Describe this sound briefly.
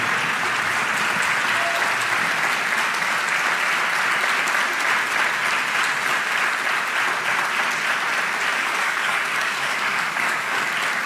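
Audience applauding: dense, steady clapping in a hall.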